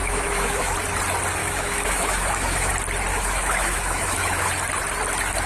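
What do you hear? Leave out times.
A fast, shallow riffle of a river rushing steadily over stones.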